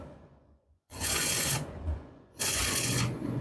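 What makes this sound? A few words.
welding arc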